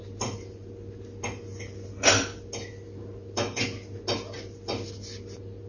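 Kitchen handling sounds: a metal spoon and dishes clicking and clinking, about eight short sharp clicks, the loudest about two seconds in, over a faint steady hum.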